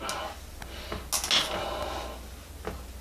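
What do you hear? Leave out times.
Metal painter's tool scraping old toilet wax off the flange: a few short, sharp scrapes.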